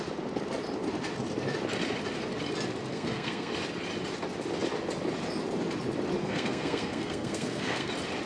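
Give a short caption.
Stainless-steel passenger coaches rolling past close by at steady speed: a continuous rumble of wheels on rail, with light wheel clicks over the track.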